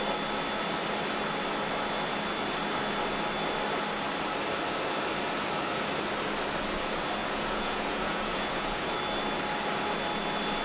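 Steady assembly-hall background noise: an even hiss with a few constant hum tones and no separate knocks or tool sounds.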